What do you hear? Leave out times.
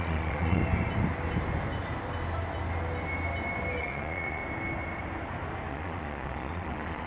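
Chizu Express HOT7000-series diesel multiple unit rolling slowly along the platform and coming to a stop, with a steady low rumble from its diesel engines and running gear. A few brief, faint high squeals come from the wheels.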